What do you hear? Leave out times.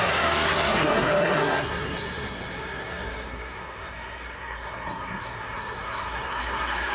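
A car drives past close by.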